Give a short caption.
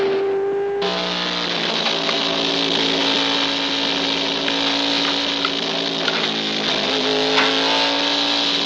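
Race car engines running and revving, their pitch rising and falling several times.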